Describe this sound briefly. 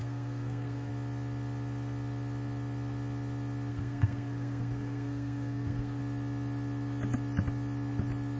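Steady electrical hum, with runs of computer keyboard keys clicking as text is typed and the odd mouse click.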